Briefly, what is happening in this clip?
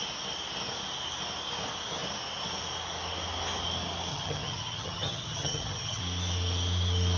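Handheld butane blowtorch burning with a steady hiss as its flame is passed over wet acrylic paint to pop air bubbles.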